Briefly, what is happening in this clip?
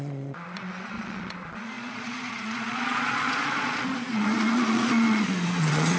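Honda Civic Type R rally car driven hard: the engine's revs climb and drop over and over through gear changes and lifts as it passes, in several short clips joined with abrupt cuts, over a hiss of tyres on gravel.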